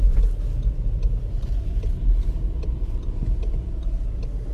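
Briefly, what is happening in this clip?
Inside the cabin of a Seat Ibiza with a 1.6 TDI four-cylinder diesel on the move: a steady low rumble of engine and tyres on a wet road, with a faint engine drone that shifts in pitch as the car speeds up and changes gear.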